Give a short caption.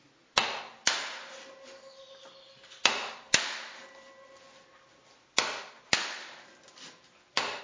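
Ball-peen hammer striking a square steel bar to tap a groove into sheet steel clamped in a bead-forming jig, each blow ringing briefly.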